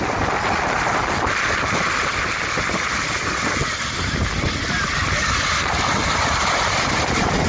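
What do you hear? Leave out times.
Small sea waves breaking and washing up a pebble beach, with heavy wind on the microphone.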